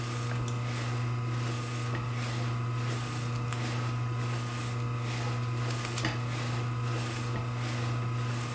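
Beswood 250 electric deli slicer's motor humming steadily as its 10-inch circular blade spins, while smoked turkey is pushed across it on the carriage: a rasping swish of the cut repeats about twice a second with each pass.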